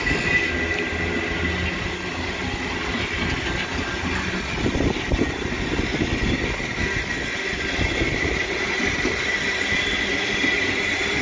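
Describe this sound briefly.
Indian Pacific passenger train carriages rolling past on the rails: a steady rumble of wheels on track.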